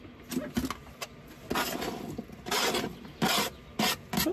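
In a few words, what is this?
knife chopping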